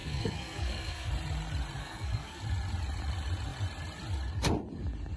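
BMW 316i's engine idling under the open bonnet, with an uneven low rumble of wind on the microphone. One sharp bang about three-quarters of the way through, the bonnet being shut.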